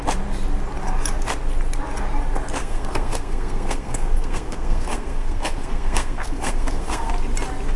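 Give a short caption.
A person chewing and eating rice and stir-fried cabbage with chopsticks, heard close up: many small sharp clicks and mouth sounds, over a steady low hum.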